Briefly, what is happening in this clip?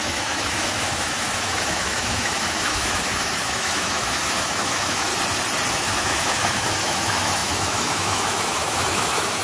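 Small waterfall with a low off-season flow.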